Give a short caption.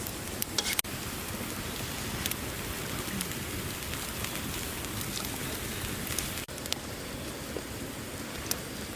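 Stick campfire crackling under a wok, with scattered sharp pops over a steady hiss.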